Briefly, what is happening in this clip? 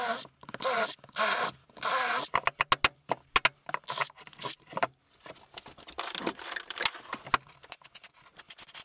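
Cordless drill boring holes into a birch log in many short bursts, the motor whirring up and down.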